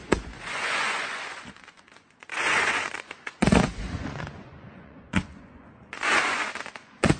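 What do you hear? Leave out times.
Consumer firework cake firing its shots: a string of sharp bangs as the shells burst overhead.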